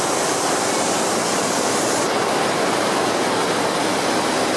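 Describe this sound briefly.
Loud, steady din of running machinery in a container ship's engine room, blending into one even noise without a clear beat or tone.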